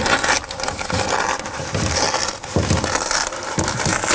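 Fiberglass batt insulation being torn apart and pulled back by hand: an uneven dry rustling and crumpling, with a sharper tear near the end.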